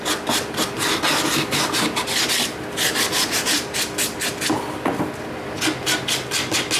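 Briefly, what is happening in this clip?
Jigsaw cutting through the small tabs that hold CNC-cut MDF letters in their sheet.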